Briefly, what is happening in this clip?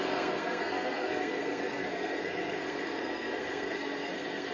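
Daiwa DM-3H engine lathe switched on and running steadily, its headstock gears giving a steady whine as a turning tool takes a test cut on a spinning metal bar.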